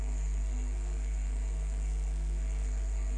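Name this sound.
mains hum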